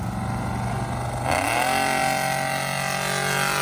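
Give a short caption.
Off-road race truck engines running loudly and steadily.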